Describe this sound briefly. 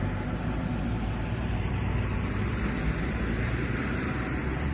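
Trucks and a bus driving past close on a two-lane road: diesel engines running under a rushing tyre noise.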